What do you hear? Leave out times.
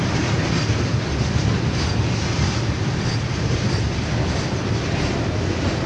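Freight train of boxcars rolling steadily past: a continuous low rumble of wheels on rail, with faint clicks here and there.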